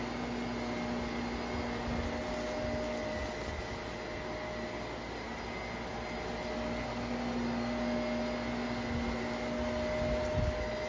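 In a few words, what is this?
vacuum cleaner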